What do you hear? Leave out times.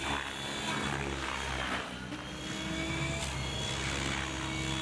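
Gaui X7 electric RC helicopter flying: the rotor's buzz and the motor's whine.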